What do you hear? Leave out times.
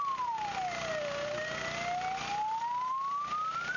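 Fire engine siren on a steady wail.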